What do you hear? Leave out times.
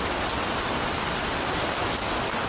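Soft, steady rain, with scattered single drops ticking.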